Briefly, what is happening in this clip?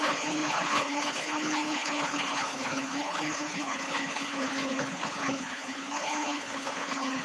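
Countertop blender running at high speed, crushing ice with milk and cookies into a frappé. It starts abruptly, its motor whine wavering slightly as the load shifts.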